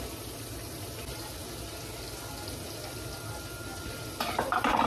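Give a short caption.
Floured deer backstrap frying in a skillet, a steady sizzle.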